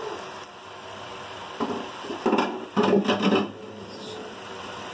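Paneer tikka pieces coated in a curd and chutney marinade frying in oil in a nonstick pan, a steady sizzle, with louder clattering in the middle.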